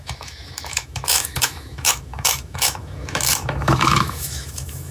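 Irregular light clicks and taps as small cardstock pieces are handled on a cutting mat and adhesive is put on their backs, with the loudest click about four seconds in.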